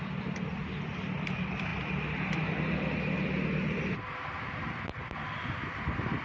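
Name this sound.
outdoor ambience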